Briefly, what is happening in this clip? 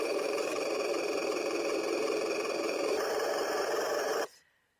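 RC 6x6 truck's electric drive motor and gearbox whining steadily as it crawls through deep snow.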